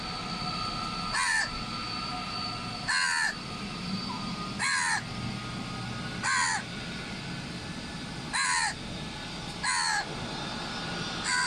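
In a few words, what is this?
bird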